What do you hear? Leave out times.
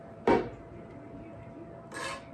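A utensil clinks and scrapes against a granite-coated skillet as the sauce is scraped out over the chicken.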